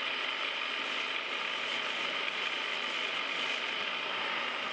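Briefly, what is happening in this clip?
Metal lathe running steadily at low speed with its gears driving the carriage under power feed, a single-point tool making a light threading pass on a left-hand modified square-thread feed screw steadied by a follow rest.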